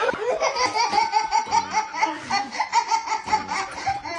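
A baby laughing hard in a quick run of short, repeated high-pitched bursts of laughter, easing off near the end.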